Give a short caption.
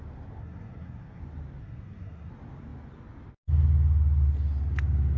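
Steady low outdoor rumble.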